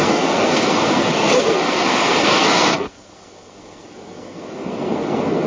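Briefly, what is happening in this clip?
Beach ambience on a camcorder's microphone: a steady rush of wind and surf.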